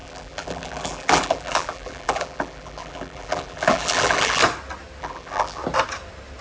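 Cardboard box and plastic blister tray of a Hot Wheels multi-car pack being handled and opened: a run of sharp clicks and taps, with a longer scraping rustle about halfway through as the tray slides out of the box.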